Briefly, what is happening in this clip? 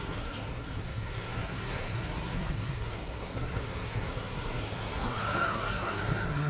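Seaside ambience: a steady rush of surf and wind on the microphone.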